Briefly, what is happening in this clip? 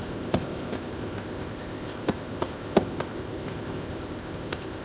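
Stylus tapping and scratching on a tablet screen during handwriting: scattered light clicks at irregular intervals over a steady low hum.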